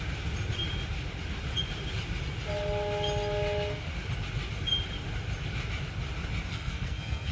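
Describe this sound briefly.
Indian Railways freight train of covered goods wagons rolling past at steady speed, with a continuous low rumble of wheels on the rails.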